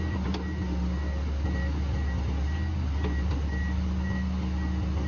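Komatsu PC220-8 excavator's turbocharged six-cylinder SAA6D107E-1 diesel running steadily under working load, with a travel alarm beeping about three times a second, the warning that sounds while the machine's tracks are driven.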